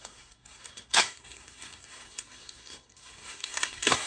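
Plastic bubble wrap crinkling and rustling as it is pulled off a candle, with a sharp rip about a second in and another loud burst of crackling near the end.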